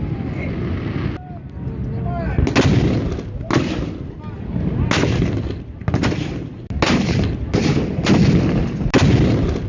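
Civil War field cannons of a reenactor battery firing blank charges one after another: about eight heavy booms in quick succession, each followed by a rolling rumble, mixed with fireworks bursting overhead.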